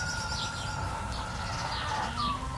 farm rooster duck birds 210410 0063
recording at a farm with lots of animals